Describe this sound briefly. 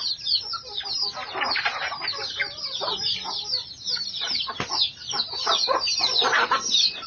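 Backyard chickens clucking and calling over a constant, dense high-pitched chirping.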